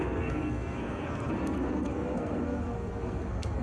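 A steady low outdoor rumble, with a few short plastic clicks near the end as a wiper blade's plastic connector is worked onto the windshield wiper arm.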